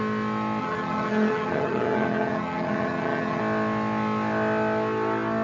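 Polaris RZR Pro R 2.0-litre four-cylinder engine running steadily at about 6,500 rpm under dyno load, through an RPM header and a 3-inch straight-through muffler. It is held there waiting for the dyno pull to trigger.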